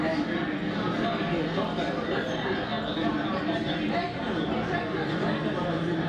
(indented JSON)
{
  "title": "Lázně, Bus Stop",
  "date": "2011-05-18 10:24:00",
  "description": "Its site-specific sound instalation. Sounds of energic big cities inside bus stops and phone booths in small town.\nOriginal sound record of Barcelona by",
  "latitude": "49.47",
  "longitude": "17.11",
  "altitude": "228",
  "timezone": "Europe/Prague"
}